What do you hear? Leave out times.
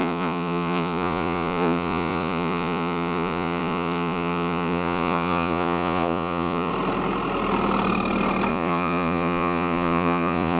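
Caterpillar 424B2 backhoe loader's diesel engine running steadily, pitching up under load as the backhoe arm digs.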